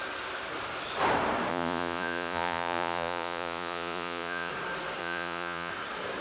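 Electric 1:10 scale RC racing trucks on Tamiya TT01E chassis running on the track: a steady mix of motor whine and tyre noise, with two sudden louder rushes about a second apart near one and a half and two and a half seconds in as trucks pass close.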